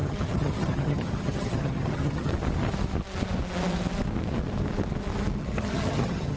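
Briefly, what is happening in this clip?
Flame Wheel multirotor's electric motors and propellers droning steadily, heard from its onboard camera, with wind buffeting the microphone.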